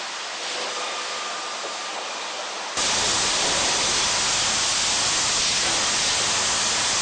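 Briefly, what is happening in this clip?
Sawmill machinery running: a loud, dense, steady noise of conveyors and saws with a few faint whining tones.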